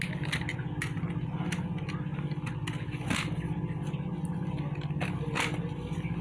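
Snap-off utility knife blade slicing along the packing tape on a cardboard box, with light scratchy ticks and two sharp clicks, one near the middle and one about three-quarters through. A steady low hum runs underneath.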